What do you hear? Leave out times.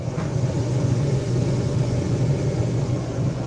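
Dual-fan blower switched on.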